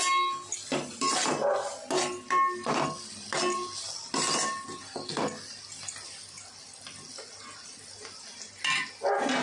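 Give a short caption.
Steel ladle knocking and scraping against an aluminium pan while stirring onions, green chillies and ginger-garlic paste, the pan ringing briefly after many of the knocks.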